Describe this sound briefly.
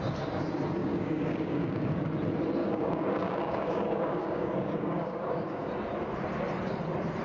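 Jet noise from a Sukhoi Su-30MKM's twin AL-31FP afterburning turbofans during an aerobatic display: a loud, continuous rush whose tone sweeps slowly down and back up several times as the fighter manoeuvres overhead.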